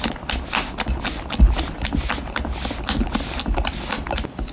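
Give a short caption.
Spatula stirring a thick blueberry cream cheese batter in a glass bowl.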